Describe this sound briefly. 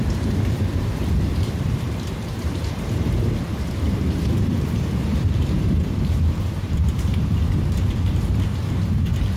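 Thunderstorm: steady rain with low rolling thunder that swells and fades several times.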